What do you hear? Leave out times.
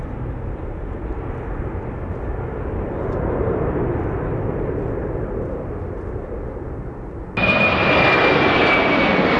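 McDonnell Douglas MD-11 trijet's engines at takeoff power as it lifts off and climbs away.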